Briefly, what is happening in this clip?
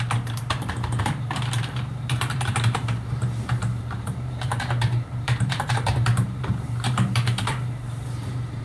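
Typing on a computer keyboard.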